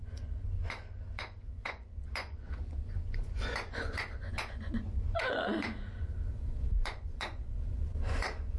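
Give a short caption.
A chiropractic adjusting mallet striking an instrument held at the base of the skull: more than a dozen sharp knocks at uneven spacing, with a few short voice sounds from the patient.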